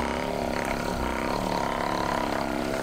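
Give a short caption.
Handheld percussion massage gun running against the back muscles, a steady motor buzz whose pitch dips briefly a couple of times as it is pressed in harder.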